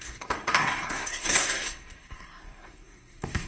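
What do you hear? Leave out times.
Hands handling the plastic cowl panel and rubber seal under a car's windscreen.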